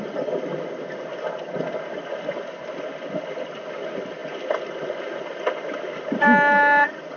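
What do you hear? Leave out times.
Underwater referee horn in a pool, heard underwater.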